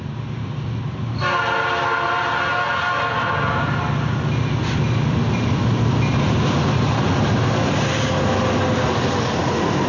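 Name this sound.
freight train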